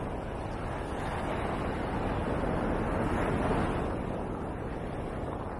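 Ocean surf on the beach: a wave breaking and washing in, swelling to its loudest about three and a half seconds in, then easing off.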